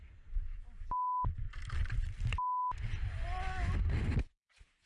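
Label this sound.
censor bleep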